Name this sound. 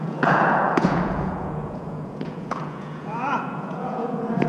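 cricket ball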